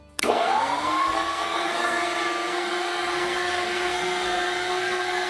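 Electric meat grinder switched on about half a second in, its motor spinning up with a rising whine and then running at a steady pitch.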